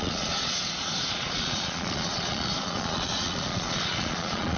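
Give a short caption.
Aircraft turbine engine running steadily: an even rushing noise with a faint high whine held at a constant pitch.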